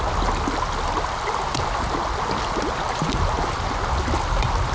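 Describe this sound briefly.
Stream running with a steady rush of water.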